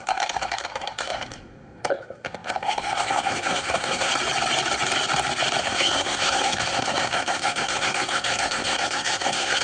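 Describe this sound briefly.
Hand-cranked Tupperware Ice Shaver grinding ice cubes into fine snow-cone powder: a continuous rasping crunch of ice against the turning blades.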